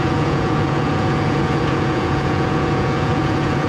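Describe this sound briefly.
Tractor engine running steadily at a constant speed, with no change in pitch or loudness.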